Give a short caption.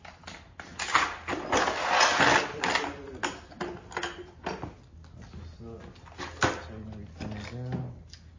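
Screws on an opened car door being tightened with a hand tool.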